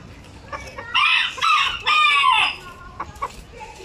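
A Barbu d'Anvers bantam rooster crowing once, about a second in: three loud phrases in about a second and a half, the last one longest and falling in pitch at its end.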